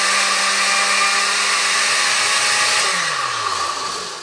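Oster countertop blender running steadily while it blends a mamey milkshake. About three seconds in it is switched off, and the motor winds down with a falling pitch until it stops.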